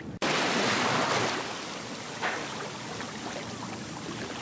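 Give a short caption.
Waterfront ambience.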